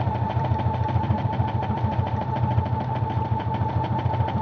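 Brother XR9550 computerized sewing machine running steadily at speed, its needle stroking in a rapid even rhythm over a whining motor, sewing a programmed meandering quilting stitch. It runs without rattling the table.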